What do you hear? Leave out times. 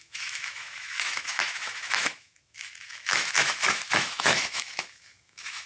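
Bubble wrap and plastic packaging rustling and crinkling under hands.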